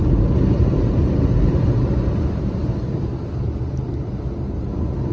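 Automatic car wash machinery heard from inside the car's cabin: a steady low rumble that eases slightly about halfway through.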